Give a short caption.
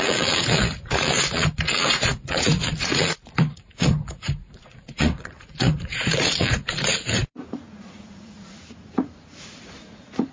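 Hands pressing and kneading glossy blue slime.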